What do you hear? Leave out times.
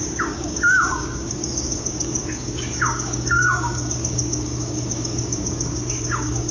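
Birds chirping.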